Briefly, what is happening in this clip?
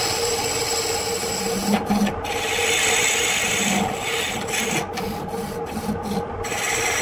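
A turning tool cutting a spinning wooden blank on a lathe.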